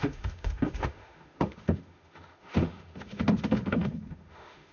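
Irregular knocks and thuds of a freshly landed coral trout flapping on a plastic cooler lid and being handled off it into a plastic tub.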